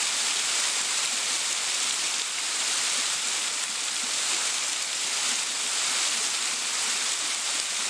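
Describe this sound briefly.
Mandara Falls, a narrow waterfall cascading down a steep rock face, giving a steady, unbroken hissing rush of falling water.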